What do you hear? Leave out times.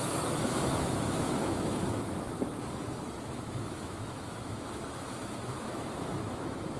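Ocean surf.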